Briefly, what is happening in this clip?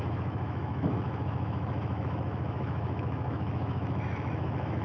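A running heater giving off a steady low mechanical drone.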